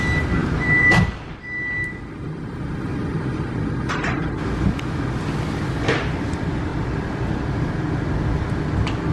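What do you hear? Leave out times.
Vienna U-Bahn train.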